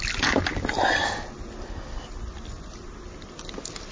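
Steady high-pitched insect chirring, cricket-like, with a few short knocks and a brief rustle in the first second and a half.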